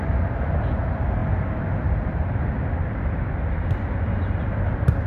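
Steady low rumble of traffic on the elevated roadway overhead, with two sharp smacks near the end as the volleyball is hit.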